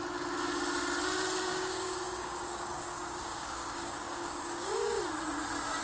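250-size FPV racing quadcopter's brushless motors and 5-inch props humming steadily as it flies low, with a brief throttle burst about four and a half seconds in that raises the pitch and loudness.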